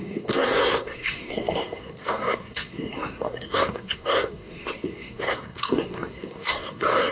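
Close-miked chewing of sundae (Korean blood sausage): wet, irregular mouth sounds with many short clicks and smacks.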